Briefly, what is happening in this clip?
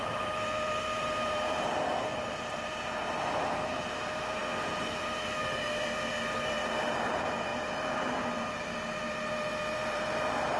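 Flatbed tow truck's hydraulic winch running with a steady whine as it draws a car up the tilted bed. Passing highway traffic swells by several times.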